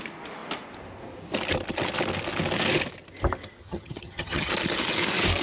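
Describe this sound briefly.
Plastic food packaging crinkling and rustling as a hand rummages through discarded groceries in a bin, in uneven loud bursts with a few sharp cracks.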